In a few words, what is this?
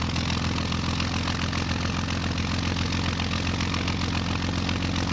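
model airplane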